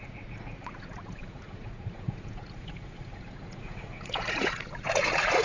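Shallow water splashing and sloshing around a person's legs as he wades, starting about halfway through in irregular strokes, over a low steady rumble.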